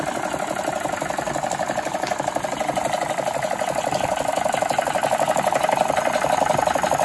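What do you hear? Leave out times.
Small Jensen live steam engine running steadily, driving a line of belt-driven toy accessories, pulleys and gears.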